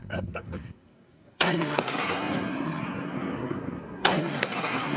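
Ohio Ordnance BAR M1918A3 semi-automatic rifle fired twice, single shots about two and a half seconds apart, each followed by a long echo that dies away slowly.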